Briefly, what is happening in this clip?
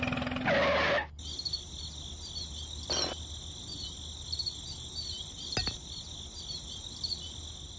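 Steady high chirring of crickets or other insects, in quick repeated chirps, with a few clicks.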